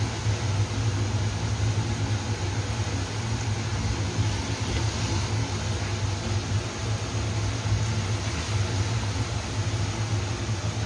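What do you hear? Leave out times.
Chicken wings sizzling and bubbling in sauce in a wok over a gas burner, under a steady low hum.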